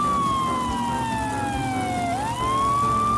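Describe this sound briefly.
Police siren wailing in a slow cycle: the pitch climbs quickly, holds high.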